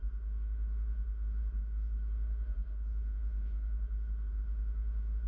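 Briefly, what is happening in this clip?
Side-by-side utility vehicle's engine running steadily while driving, under heavy wind buffeting on the microphone.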